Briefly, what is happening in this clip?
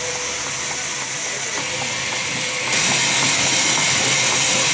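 Sawmill band saw ripping a large log lengthwise.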